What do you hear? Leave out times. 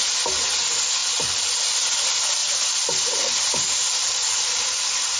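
Chopped onions and ginger-garlic paste sizzling steadily in hot oil in a metal wok, at the stage where the paste's raw smell has cooked off. A wooden spoon stirs them, with scattered taps and scrapes against the pan.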